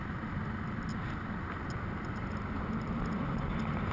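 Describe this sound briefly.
BMW motorcycle riding a rough red dirt track.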